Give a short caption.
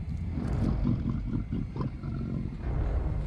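Film soundtrack: a monster's deep roaring and growling over a heavy low rumble.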